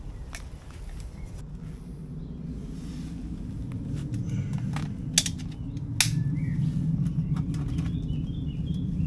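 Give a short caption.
Woodland birds chirping and singing in several spells over a steady low rumble.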